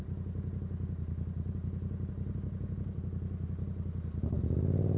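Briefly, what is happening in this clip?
2019 Yamaha MT-07's 689 cc parallel-twin engine through an Akrapovic full exhaust system, running at a steady low note.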